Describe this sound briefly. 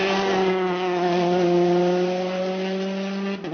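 Rally car engine held at high revs through a corner, its note rising slowly.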